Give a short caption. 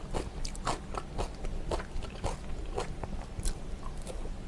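Close-up chewing and crunching of spicy raw oyster salad with raw onion and peppers: a dense run of sharp, wet crunches and mouth clicks.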